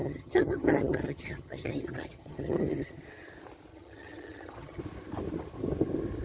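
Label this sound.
wind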